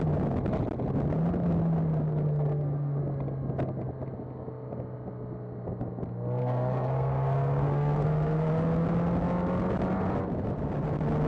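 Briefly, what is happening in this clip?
Inside an open-top MGF at speed on track, its Rover K-series four-cylinder engine holds steady revs under heavy wind rush.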